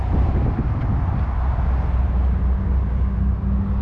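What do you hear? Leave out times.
Steady low rumble of motor vehicles.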